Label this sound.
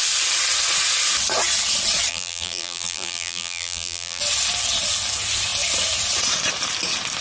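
frying onion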